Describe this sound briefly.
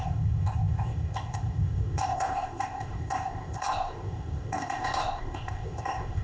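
Scattered small clicks and light knocks from objects handled at a desk.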